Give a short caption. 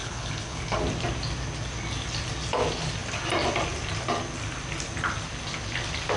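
Long bean pakoras deep-frying in hot oil: a steady sizzle with irregular pops and crackles. A spatula scrapes and knocks against the pan now and then as the fritters are turned.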